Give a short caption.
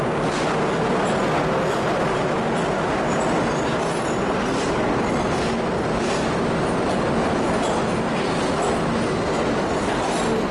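R32 subway train pulling into the station, its cars rolling past close by with a loud, steady rumble and rattle, broken by irregular sharp clicks from the wheels on the rails.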